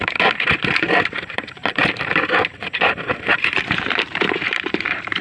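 Crabs scrabbling and clattering in a plastic bucket: a rapid, irregular run of scrapes and clicks, fading a little near the end.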